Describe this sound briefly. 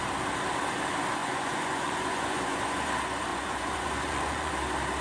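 KiHa 47 diesel railcars idling at the platform: a steady diesel engine rumble with a constant hum.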